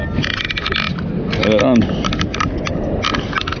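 Light clicking and clinking of small hard objects, coming in short clusters about a second apart.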